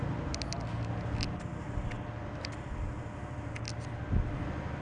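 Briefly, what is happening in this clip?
Corded electric hair clipper buzzing steadily as it cuts a fade up the side of a head.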